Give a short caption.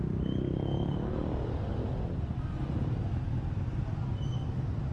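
Street traffic dominated by motorcycle and motorcycle-tricycle engines: a steady low engine rumble.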